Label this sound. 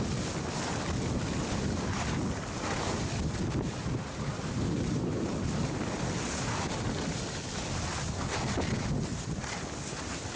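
skiing wind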